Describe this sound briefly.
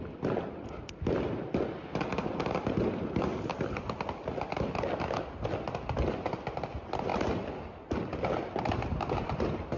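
Fireworks going off. First comes a dense, unbroken crackling and banging.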